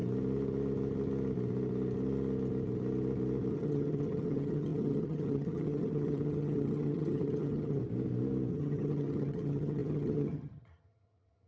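Turbocharged Suzuki Hayabusa inline-four engine on a run stand idling steadily at about 1,900 rpm, then shut off about ten and a half seconds in, the sound dying away quickly to near silence.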